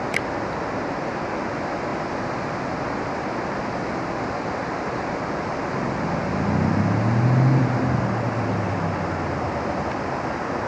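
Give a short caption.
Steady rushing of flowing water.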